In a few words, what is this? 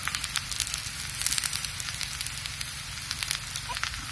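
frying food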